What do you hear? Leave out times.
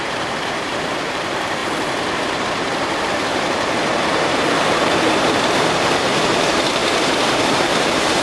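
Class 50 diesel locomotive's English Electric 16-cylinder engine running as the locomotive draws slowly closer, getting steadily louder.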